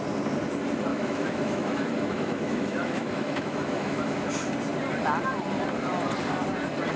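Cabin noise of a Boeing 737-800 taxiing, heard from a window seat over the wing: the steady drone of its CFM56 engines at idle, with passengers' voices mixed in.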